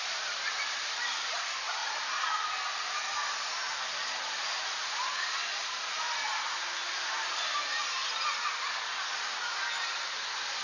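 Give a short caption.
Steady, hiss-like din of an indoor bumper-car arena while the cars are running, with faint distant voices.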